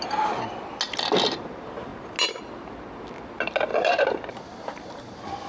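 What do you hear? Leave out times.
Ceramic plates and bowls clinking and knocking against each other, chopsticks and the wooden table as they are picked up and stacked. The clatter comes in several short bursts.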